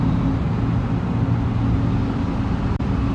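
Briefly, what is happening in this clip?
A low steady rumble with a faint hum in it, slowly fading out.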